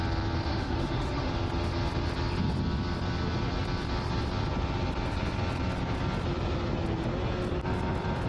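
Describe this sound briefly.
Yamaha MT-15's 155 cc single-cylinder engine running at highway speed under heavy wind rush on the microphone. The engine note shifts in pitch a couple of times as the bike slows from about 135 km/h and is shifted down from sixth through fifth to fourth gear.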